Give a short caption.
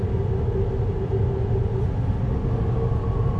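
Inside a JR Hokkaido 733 series electric train's motor car.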